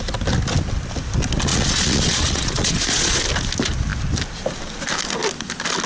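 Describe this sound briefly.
Plastic packaging and a cardboard box sleeve crinkling and rustling as the parts of a kayak crate kit are unpacked by hand, with many small clicks and knocks.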